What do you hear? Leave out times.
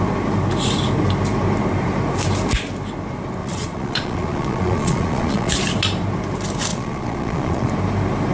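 Red onion being peeled by hand over a steel plate: a scattering of short, crisp crackles and scrapes as the dry skin tears off, over a steady background hiss.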